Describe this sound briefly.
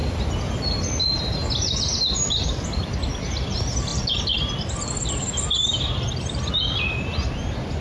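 Small birds singing and chirping in the trees, many short trills and chirps overlapping throughout, over a steady low rumble.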